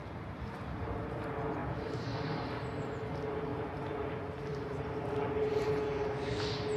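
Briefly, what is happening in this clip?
Engine drone.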